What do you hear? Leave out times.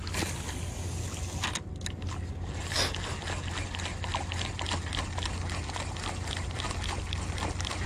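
Water sloshing and lapping at the shore, under a steady low rumble of wind on the microphone, with a run of small clicks and ticks.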